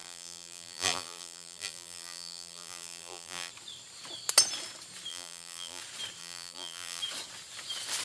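Leafy vines and stems being pulled and broken by hand: rustling leaves with sharp snaps, the two loudest close to one and four seconds in. Short high chirps repeat in the background.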